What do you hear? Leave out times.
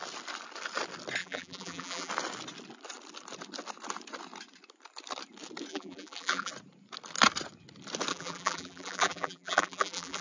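Packaging being handled and torn open: irregular crinkling, rustling and tearing with brief pauses, as a die-cast toy tractor model is unboxed.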